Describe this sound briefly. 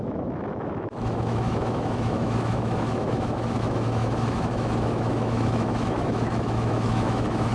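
Boat engine running at a steady hum.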